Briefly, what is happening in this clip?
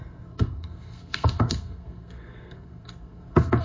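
Clear acrylic stamp block tapping on a black ink pad and pressed onto cardstock on the desk.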